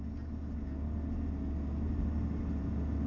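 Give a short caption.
Bobcat E42 mini excavator's diesel engine and hydraulics running under load while digging a trench, heard from inside the cab.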